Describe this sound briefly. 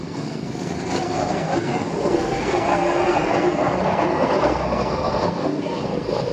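Several go-kart engines running as the karts drive round a corner of an indoor track, a continuous drone with pitch that wavers as they pass.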